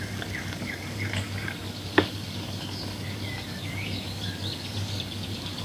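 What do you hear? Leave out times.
Forest ambience of scattered short bird chirps over a steady low hum.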